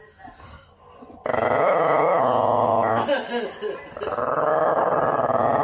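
English bulldog whining in long, drawn-out moans, three calls after a second and a half of quiet, pitch bending up and down: the dog is crying to be given a toy it can't reach.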